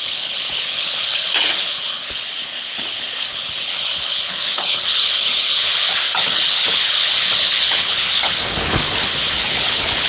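Chopped onions sizzling in oil in a metal kadai while a steel ladle stirs them, with a few sharp clicks and scrapes of the ladle against the pan.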